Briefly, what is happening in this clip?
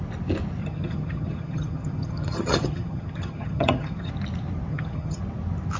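Close-up eating sounds: a person chewing mouthfuls of mapo tofu and rice, with a wooden spoon clicking and scraping against the bowl.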